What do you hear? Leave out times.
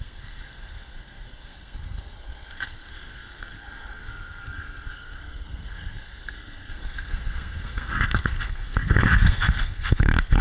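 Skis sliding over packed snow while being towed up a surface drag lift: a steady hiss with a low rumble from the moving camera.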